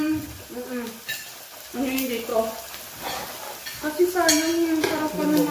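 Pork belly slices sizzling on an electric grill plate, with a few sharp clicks of metal tongs against the plate.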